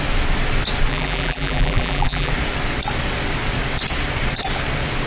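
Computer mouse buttons clicking: a faint series of short, sharp clicks about one every second, a couple of them in quick pairs.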